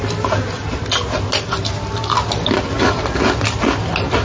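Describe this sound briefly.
A person chewing a peanut butter and chocolate Oreo cookie, with small irregular crunches and clicks over a steady low hum.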